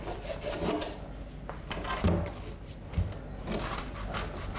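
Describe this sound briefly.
A large kitchen knife sawing through the ends of a leek on a plastic chopping board: repeated rasping strokes through the fibrous layers, with a few knocks as the blade meets the board.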